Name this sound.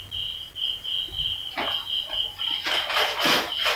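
whiteboard eraser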